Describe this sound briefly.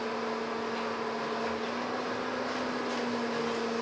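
Scania N230UD double-decker bus heard from inside the cabin while under way.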